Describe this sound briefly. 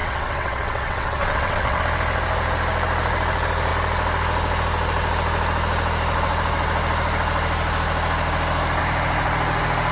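Eicher three-cylinder diesel generator engine, just started with the key, running steadily while driving its alternator. The low engine note shifts slightly a few times.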